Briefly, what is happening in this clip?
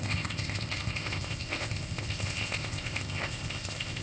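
Vegetable egg rolls frying in shallow oil in a nonstick pan.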